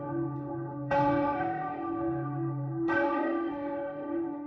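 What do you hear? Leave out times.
Large bronze church bells in a stone bell tower, swung by hand with ropes.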